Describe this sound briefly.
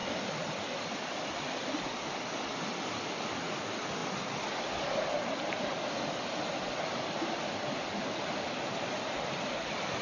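Fast river water rushing and churning over a stony shallow rapid, a steady rushing noise.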